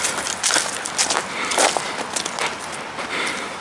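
Footsteps on a dirt trail strewn with dry leaves, about six uneven steps in the first two and a half seconds, then quieter.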